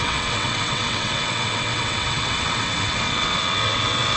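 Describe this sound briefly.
Automatic towel edge-sewing machine running, its two industrial four-thread overlock sewing heads stitching the long edges of a blue microfiber towel strip. It makes a steady high-speed machine whir with faint high whining tones.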